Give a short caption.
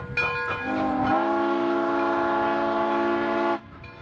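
Frisco 1630, a 1918 Baldwin 2-10-0 Decapod steam locomotive, working past with rhythmic exhaust chuffs that grow louder.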